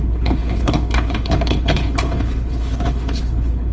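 Utility knife point working through doubled nylon webbing on a wooden cutting board: an irregular run of light clicks and ticks, a few each second, over a steady low hum.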